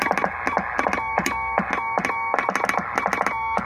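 Morse code keyed on a Heathkit HW-16 transceiver: a rapid, irregular string of sharp clicks at each keyed element, with the receiver-monitored CW note as a steady high tone on the longer dashes. This is instantaneous full break-in (QSK) working, with a slight chirp from the crystal-controlled transmitter.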